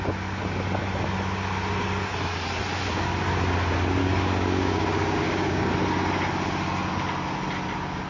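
Diesel engine of a toter truck pulling a mobile home, running steadily. It grows louder as the truck passes close about three and a half seconds in, then fades as it pulls away near the end.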